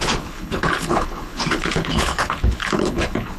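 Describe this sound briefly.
Footsteps crunching up stone stairs littered with broken brick and tile, loose shards clinking and clattering underfoot in an irregular series of sharp clicks.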